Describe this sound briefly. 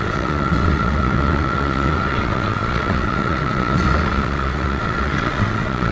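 Motor scooter running at a steady cruise, with a steady high whine and uneven low wind buffeting on the microphone.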